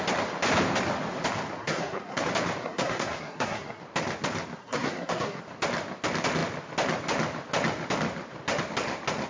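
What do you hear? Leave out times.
Traditional Ligurian mortaletti, small black-powder mortar cups set in a row, fired one after another as they are lit in turn.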